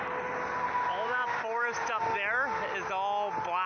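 Steady road and engine noise inside a moving car, with a person's voice coming in about a second in and continuing.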